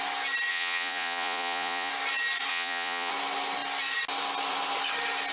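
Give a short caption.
Table saw running steadily, its blade set low, taking repeated short passes through a plywood board on a crosscut sled to clear a 10 mm deep recess.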